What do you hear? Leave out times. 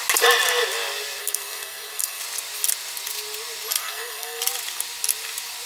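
Sharp plastic clicks and taps from a laptop being reassembled by hand.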